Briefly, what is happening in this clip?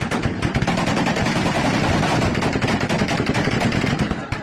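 Gunfire from many guns at once.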